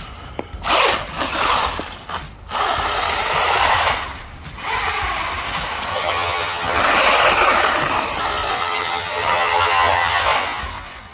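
Kyosho Optima Mid four-wheel-drive RC buggy's brushed electric motor and gear drive whirring in short bursts of throttle. A longer run follows in the middle, rising and then falling away.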